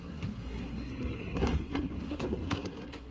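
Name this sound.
garbage truck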